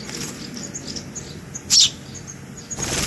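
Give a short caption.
House sparrow chirping.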